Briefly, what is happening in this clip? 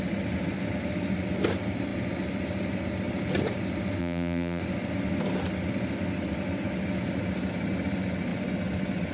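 A vehicle engine idling steadily, with a few short knocks and scrapes from a plastic shovel working through loose grain feed.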